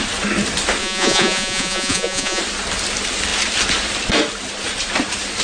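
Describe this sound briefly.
Bible pages and a sheet of paper rustling and turning close to a lectern microphone, a run of short crackles over a steady hiss.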